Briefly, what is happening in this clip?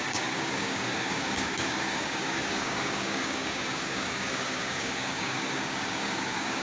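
Steady room noise, a hum and hiss like a fan running, with about nine small, sharp clicks and taps scattered through it.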